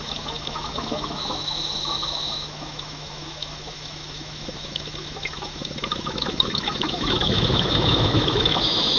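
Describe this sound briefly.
Scuba diver breathing through a regulator, heard underwater.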